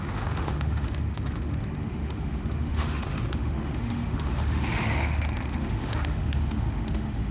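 A street cat eating the food it has just been given, with scattered small crunching clicks, over a steady low rumble of traffic.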